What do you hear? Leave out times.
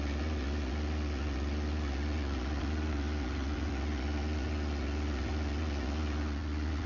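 Engine-driven deck water pump running steadily, with the hiss of its high-pressure jet washing oyster seed off the deck.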